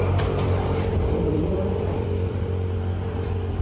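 A steady low mechanical hum, engine-like, with a few faint clicks.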